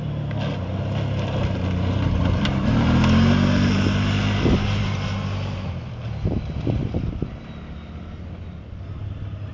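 Racing ATV engine passing close by: it grows louder to a peak about three seconds in, then fades as it moves away, leaving a lower engine sound in the distance. A few sharp knocks come as it goes by.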